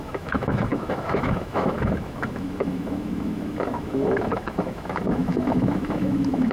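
Bow-mounted electric trolling motor humming steadily from about a third of the way in, with a short break near the end. Scattered light clicks and knocks from fishing gear being handled in the boat.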